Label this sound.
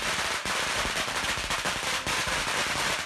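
firecrackers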